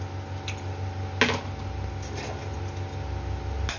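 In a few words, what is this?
egg beating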